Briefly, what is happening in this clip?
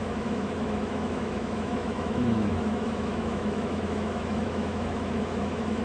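A steady low mechanical hum, even throughout.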